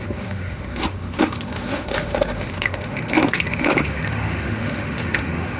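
Several cats crunching dry kibble, with irregular clicking and a few louder clicks about one and three seconds in.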